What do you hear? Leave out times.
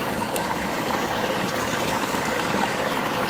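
Shallow, rocky mountain stream flowing and trickling over stones, a steady, even rush of water.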